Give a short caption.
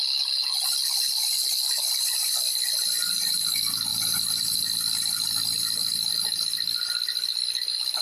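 Band sawmill running, its blade giving a steady high whine, with a rushing hiss that comes in and swells as the blade cuts through a log on the carriage.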